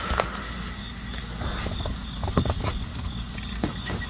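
A few faint, scattered clicks of a hand handling the plastic-cased screen module of a Ford Police Interceptor Sedan's dash radio, against low steady background noise.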